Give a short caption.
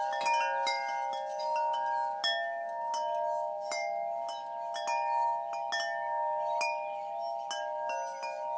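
Wind chimes ringing, struck again and again so that several tones overlap and sustain.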